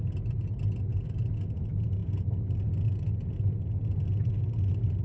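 A vehicle driving on a rough gravel road surface: a steady low rumble of engine and tyres, with no distinct events.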